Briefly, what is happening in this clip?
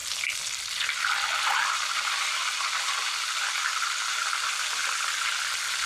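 Breaded bone-in chicken par-frying in duck fat in a stainless steel skillet: a steady sizzle.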